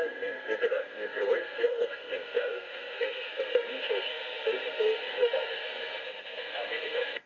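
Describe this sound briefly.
Shortwave AM broadcast of a man speaking Spanish, received on a home-built shortwave receiver with a sharp IF filter and heard through its loudspeaker, with noise and faint steady tones under the voice.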